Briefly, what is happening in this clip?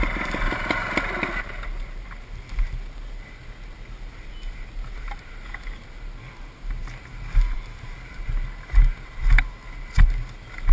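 Mountain bike jolting over a rough, stony dirt trail.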